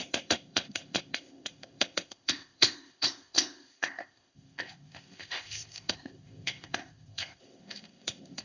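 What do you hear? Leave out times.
Hammer blows on steel, shaping a piece of metal.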